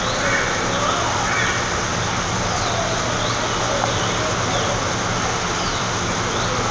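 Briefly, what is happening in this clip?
Many birds chirping and calling in short, repeated pitch-sweeping notes over a steady low hum.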